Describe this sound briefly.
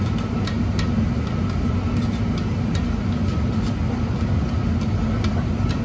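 Tennis racquet string being woven by hand through the strung bed, with scattered light ticks and clicks as the string rubs and snaps over the other strings, over a steady low hum.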